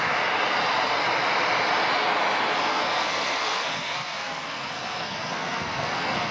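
Aircraft engines on a landing approach: a steady rushing roar with a faint hum underneath. It dips a little about halfway through, then builds again.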